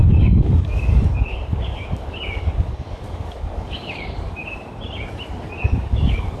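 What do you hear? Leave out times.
A small bird chirping over and over in short, high calls.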